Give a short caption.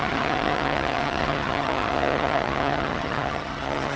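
Boeing 747-8F freighter's four GEnx-2B turbofan engines at takeoff thrust during the climb-out: a loud, steady jet roar with a whining tone that slowly falls in pitch as the aircraft passes.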